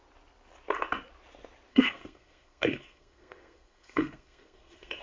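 A small cardboard box holding a mirror cube being handled and turned over in the hands: about five short scrapes and knocks, roughly one a second.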